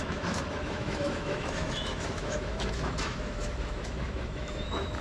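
Steady low rumble of road traffic, with a few light knocks and clicks scattered through it.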